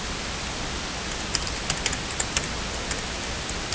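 Computer keyboard typing: light, scattered keystrokes, most of them from about one and a half seconds in, as a short password is typed.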